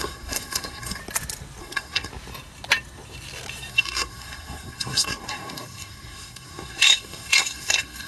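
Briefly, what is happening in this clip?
Metal clinks and light rattling from a scissor jack and its steel crank handle being set under the car and fitted together.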